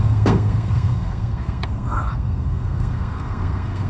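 A paint brush tapped twice against the rim of a small metal paint can, sharp clicks, then a short scrape about two seconds in. A steady low rumble runs underneath.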